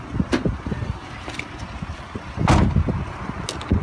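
A car door shut with one loud thud about two-thirds of the way in, after a few faint knocks and clicks.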